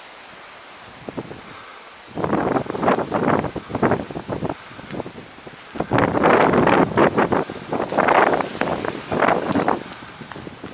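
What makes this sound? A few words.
wind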